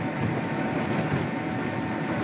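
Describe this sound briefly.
JR Kyushu 103 series electric train heard from inside a motor car while running: steady wheel, gear and traction-motor noise.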